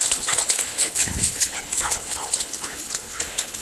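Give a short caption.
Water splashing and sloshing as an Old English sheepdog wades and plays in a shallow muddy stream.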